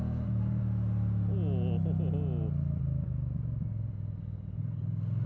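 Triumph Bonneville T100's parallel-twin engine running under way at steady low revs, heard from the rider's seat. The engine eases off briefly about three and a half to four and a half seconds in.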